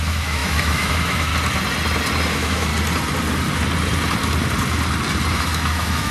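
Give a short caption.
Diesel engine of a heavy earthmoving machine running steadily, a low drone that barely changes in loudness.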